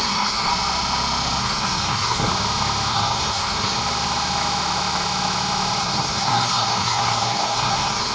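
Induction motor with 'Slavyanka' combined windings running steadily at speed on a variable-frequency supply: a continuous electrical hum with a thin whine over it.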